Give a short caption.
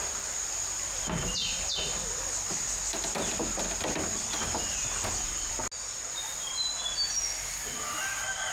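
Steady high-pitched insect drone, likely crickets or cicadas, with birds giving short rapid chirps in bursts and a few scattered knocks.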